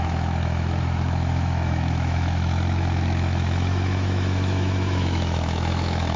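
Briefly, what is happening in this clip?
Farm tractor's diesel engine running steadily under load as it pulls a rotary tiller through flooded paddy mud, its pitch wavering slightly at times.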